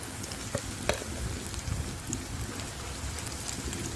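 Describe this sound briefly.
Sweet-corn fritter batter deep-frying in hot oil.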